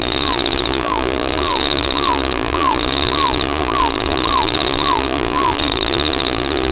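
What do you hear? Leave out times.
Night animal chorus: a steady drone under a pulsing high trill.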